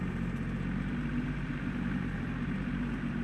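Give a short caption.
Compact tractor's diesel engine running at a steady speed as the tractor slowly drags a box blade through dirt and gravel.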